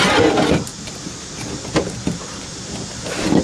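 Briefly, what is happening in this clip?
Hatchet striking the plastic back cover of a flat-screen TV to break it open: a long series of sharp knocks, some single and some in quick runs.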